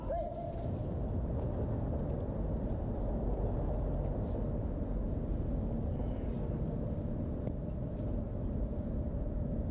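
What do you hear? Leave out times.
Steady low outdoor rumble.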